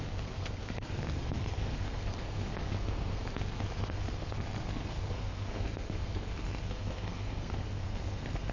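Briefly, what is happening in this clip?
Steady hiss with a low hum and scattered clicks and pops: the surface noise of an old film transfer, with no other sound picked out.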